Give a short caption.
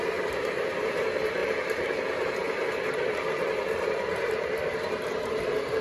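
O gauge model trains running on three-rail track.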